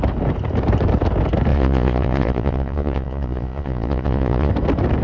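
Wind buffeting the microphone in a moving open-sided auto-rickshaw, over the low drone and rattling of the vehicle.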